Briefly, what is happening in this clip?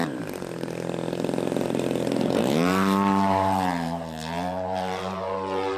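The engine and propeller of a Pilot RC Laser radio-controlled aerobatic plane in flight. The drone is steady and strong, and its pitch swoops up and down again and again as the plane manoeuvres and passes.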